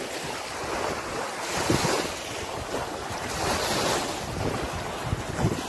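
Coastal wind buffeting the phone's microphone in uneven gusts, over the wash of small waves on the sand, which swells up twice.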